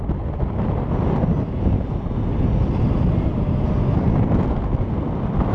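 Wind rushing over a helmet camera's microphone during paraglider flight: a loud, steady low rumble that swells slightly now and then.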